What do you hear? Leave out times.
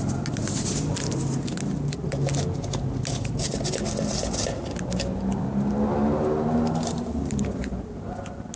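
Handling noise: scattered clicks, taps and crinkles of hands working a plastic cup and painting things.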